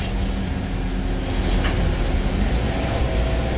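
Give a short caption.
Scania Irizar i4 coach's engine pulling under way, heard from inside the passenger saloon: a deep steady drone with road rumble, its pitch drifting up and down a little.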